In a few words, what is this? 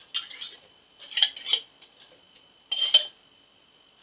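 knife on jar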